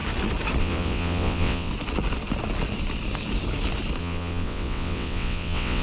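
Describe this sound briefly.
Nukeproof Mega enduro mountain bike descending a dirt forest trail: tyre noise over the ground under a steady rush of wind on the microphone.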